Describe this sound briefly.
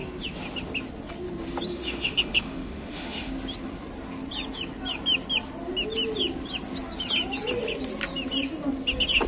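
Mixed poultry flock of hens, guineafowl and quail calling: hens clucking softly among rapid runs of short, high chirping calls.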